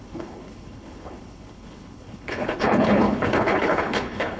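The plastic water tank of a portable dehumidifier is pulled out of its housing, a scraping, clattering slide of plastic on plastic starting about two and a half seconds in after a quiet stretch. The tank is full to the brim and is being removed to be emptied.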